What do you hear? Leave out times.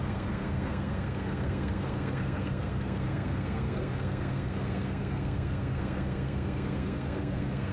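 Steady drone of a minibus engine and road noise heard from inside the cabin while driving.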